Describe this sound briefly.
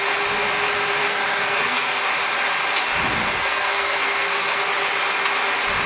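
Steady cockpit noise of a jet airliner taxiing at idle.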